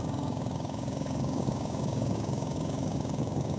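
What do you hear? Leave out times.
A motor vehicle running steadily, heard as a continuous low rumble.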